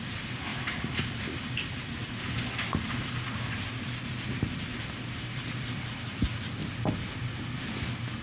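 Marker writing on a whiteboard: faint, quick scratchy strokes as words are written, with a few light taps of the tip on the board.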